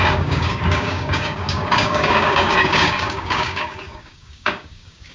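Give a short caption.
Floor jack being worked to lift the car.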